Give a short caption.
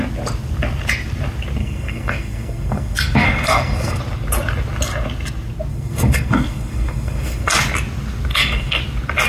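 A person chewing and biting soft mango pieces.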